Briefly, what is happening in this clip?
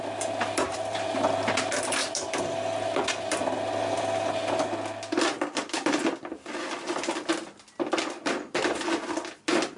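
Twin-shaft shredder running with a steady hum while its cutters crunch plastic toothbrushes, with many sharp cracks and snaps of breaking plastic.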